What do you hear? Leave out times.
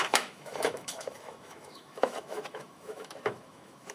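Irregular hard plastic knocks, clicks and scrapes as a plastic airbox and the ribbed intake hose's connector are handled and pushed into the mounting slot.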